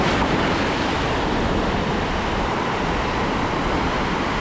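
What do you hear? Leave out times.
Shallow ocean surf washing and foaming around the shoreline, with wind rumbling on the microphone.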